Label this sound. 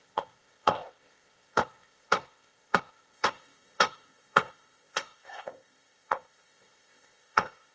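hand tool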